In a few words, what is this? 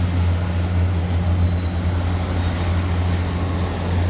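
diesel locomotive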